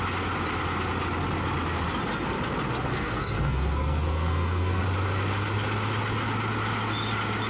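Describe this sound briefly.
Heavy diesel earthmoving machinery, most likely a bulldozer, running under load. Its low engine note steps up and down in pitch several times over a steady rumble and clatter.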